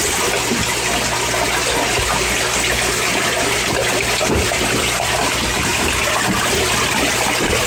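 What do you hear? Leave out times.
Aquarium water trickling and splashing steadily, over a steady low hum, with a dozen or so short knocks and splashes scattered through.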